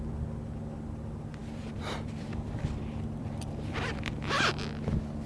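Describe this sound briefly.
Vinyl owner's manual case and papers being handled: a few short scraping rustles.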